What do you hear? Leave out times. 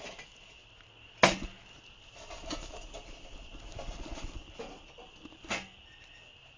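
Lit charcoal briquettes tumbling out of a metal chimney starter into a grill's charcoal basket.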